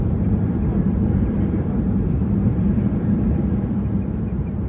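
Steady low rumble inside the cabin of a Boeing 737 rolling along the runway just after landing, from the engines and the ground roll. It eases off near the end.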